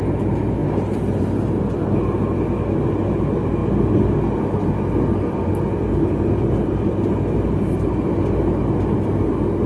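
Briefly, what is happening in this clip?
X31 electric multiple unit running at speed, heard from its rear cab: a steady rumble of wheels on rails with a low hum.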